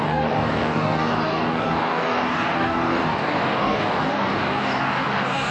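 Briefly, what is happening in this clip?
Steady rush of wind and road noise from a road bicycle riding beside motor traffic.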